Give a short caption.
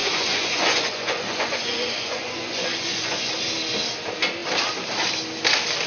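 Demolition-site noise: machinery running steadily under scattered knocks and clatter of broken wood and debris being handled.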